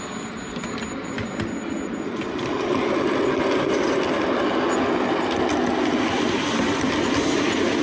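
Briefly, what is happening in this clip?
Model train running along the layout's track: a steady rumble of rolling stock with small ticks.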